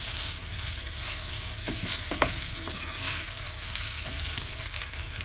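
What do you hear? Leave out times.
Rice noodles and vegetables sizzling as they are stir-fried in a nonstick pan, with a wooden spatula scraping and knocking on the pan now and then.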